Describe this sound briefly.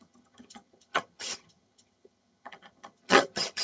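Power drill driving screws into wood in a few short bursts.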